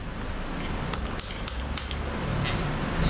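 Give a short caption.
Spoons and forks clinking and scraping against plates as several people eat, with many quick, sharp clicks throughout.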